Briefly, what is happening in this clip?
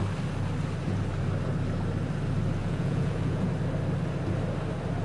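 Fishing launch under way: its engines run at a steady low drone while water rushes along the hull and churns in the wake.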